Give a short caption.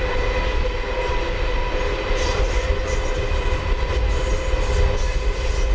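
Iron-ore wagons of an LKAB ore train rolling past behind IORE electric locomotives: a steady loud rumble of wheels on rail.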